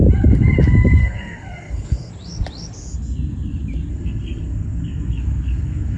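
A drawn-out bird call about a second and a half long, falling in pitch at the end. It is followed by a run of short, quick chirps from small birds.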